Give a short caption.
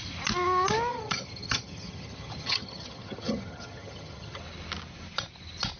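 A hammer knocking bamboo stakes into the soil.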